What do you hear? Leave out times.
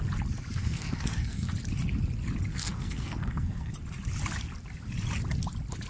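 Wind rumbling on the phone's microphone over water lapping against a kayak.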